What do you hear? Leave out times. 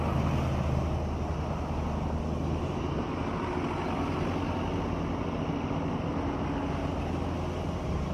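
Road traffic going by: motor vehicles passing over a steady low engine hum.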